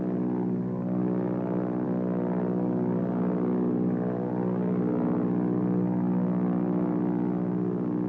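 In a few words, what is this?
airplane engine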